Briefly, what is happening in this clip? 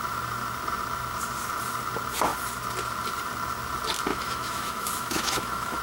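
Vinyl LP and its paper inner sleeve and card jacket being handled: light rustling and small clicks.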